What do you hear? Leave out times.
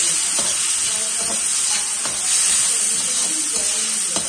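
Vegetables sizzling in a hot wok with sauces just added, stirred with a spatula that knocks and scrapes against the pan now and then.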